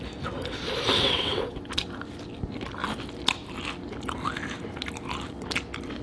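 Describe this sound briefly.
Close-miked biting, crunching and chewing of sauce-coated fried chicken drumsticks, with many sharp crunches of the crisp breading between quieter chewing.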